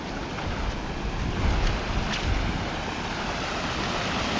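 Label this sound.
floodwater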